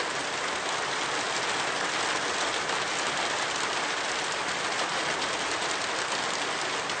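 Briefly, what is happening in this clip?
Heavy tropical rain, a dense steady hiss of drops that holds at an even level throughout.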